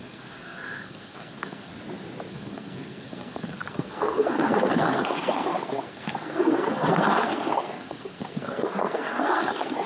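Canoe paddle strokes in the water: three swishing splashes about two seconds apart, starting about three and a half seconds in, and a fainter fourth near the end.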